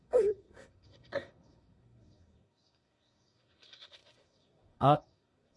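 Sheep bleating briefly, two short calls in the first second and a half.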